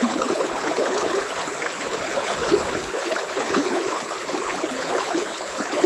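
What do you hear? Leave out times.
River water running and gurgling steadily.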